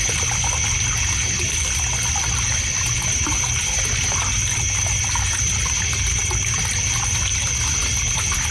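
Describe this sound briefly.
A stream trickling, with a steady chorus of crickets trilling continuously and unchanging throughout.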